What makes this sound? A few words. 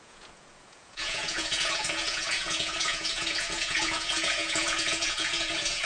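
running water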